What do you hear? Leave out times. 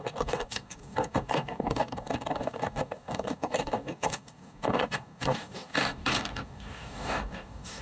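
Hands handling a plastic tablet casing: scattered clicks, taps and scrapes of plastic parts.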